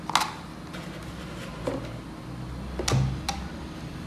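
Plastic parts of an electric drip coffee maker clicking and knocking as they are handled and fitted: a few short, sharp clicks, the loudest about three seconds in.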